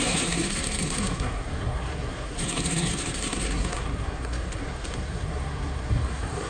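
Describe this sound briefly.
JAKI industrial sewing machine stitching a seam through layered garment fabric. Its motor hums steadily, and the noise swells in several short runs of stitching.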